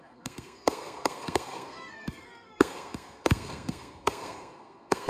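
Consumer aerial fireworks going off: about a dozen sharp bangs from bursting shells, some in quick pairs, with crackling between them and a few falling whistles.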